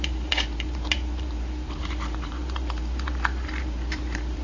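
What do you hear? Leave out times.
Kitchen scissors snipping and clicking through the shell and legs of a soy-marinated raw blue crab: scattered light clicks.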